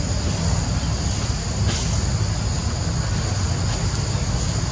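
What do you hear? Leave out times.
Insects chirring in a steady high-pitched drone of two even tones, over a low rumble.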